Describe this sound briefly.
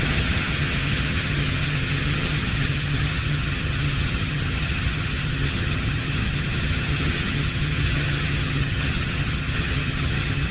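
Wind rushing over a bike-mounted camera's microphone with the steady drone of a Honda ST1300 Pan European's V4 engine at motorway cruising speed.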